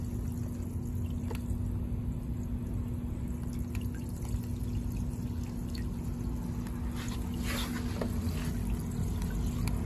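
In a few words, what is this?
water spray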